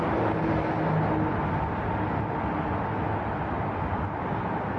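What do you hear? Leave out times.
A Class 399 tram-train creeping slowly along the track under a steady, loud rumble of traffic.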